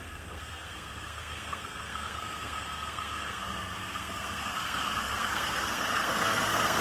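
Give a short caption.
Off-road 4x4 engine running in mud, its pitch wandering with the throttle.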